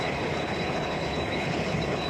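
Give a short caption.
WDP4D diesel locomotive running steadily while standing coupled to its train, an even mechanical noise with a thin high whine over it.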